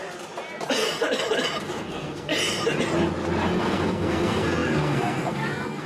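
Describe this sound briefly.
Open-air electric trolley car running on its rails, with a steady rumble and rattle of wheels and motors.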